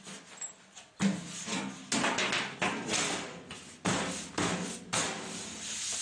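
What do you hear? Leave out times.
Sheet-steel lid being lowered onto and worked into place on a sheet-metal toolbox.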